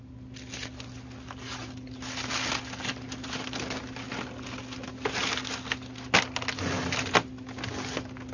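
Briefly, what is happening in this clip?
Cellophane shrink wrap crinkling and rustling under hands.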